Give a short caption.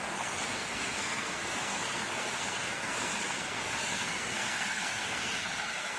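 Birds chirp while an electric-hauled passenger train approaches.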